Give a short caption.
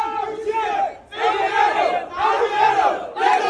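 Crowd of party supporters chanting together in unison.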